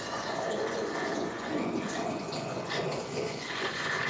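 Hot syrup pouring in a steady stream from a stainless steel cooking bowl through a plastic funnel into a bottle as the bottle fills, getting louder near the end.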